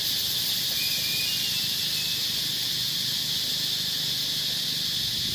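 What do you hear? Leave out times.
Steady shrill chorus of forest insects, a continuous high-pitched drone that holds unchanged throughout.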